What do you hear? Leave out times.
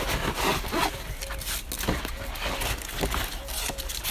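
Stiff plastic mesh damp-course sheet crinkling and rustling as it is handled and wrapped around a leek, with irregular small clicks and crackles.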